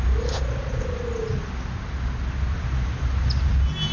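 A faint animal call, one drawn-out note about a second and a half long that rises slightly and then fades, over a low steady rumble, with a single click just before it.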